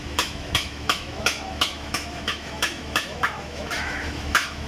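Hammer striking sheet metal in a steady rhythm of about three blows a second, with a short pause near the end: a damaged car body panel being beaten back into shape.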